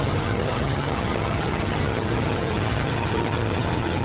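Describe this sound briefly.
Steady rush of fast-flowing water.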